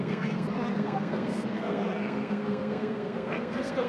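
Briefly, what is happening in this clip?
Engines of a pack of saloon stock cars racing round an oval, a steady drone with pitches rising and falling as cars rev.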